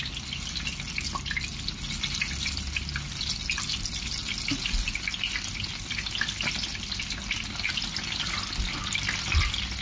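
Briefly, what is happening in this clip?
Batter-coated meat-stuffed chilies deep-frying in a wok of hot oil.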